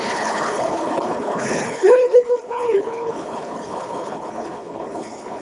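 Audio of an amusement-park slingshot ride clip playing from a TV: a steady rushing noise like wind buffeting the ride camera, with a voice breaking in about one and a half seconds in for about a second.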